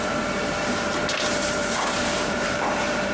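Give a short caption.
Steady hum of bakery kitchen machinery with fixed tones, over scattered metal knocks and clatter from baking trays and the oven door being handled.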